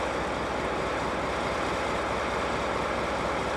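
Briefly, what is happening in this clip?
Steady mechanical rumble with a hiss, like an engine idling; it holds level throughout without fading or changing.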